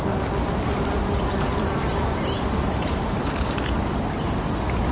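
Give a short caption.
A buzzing insect flying close by.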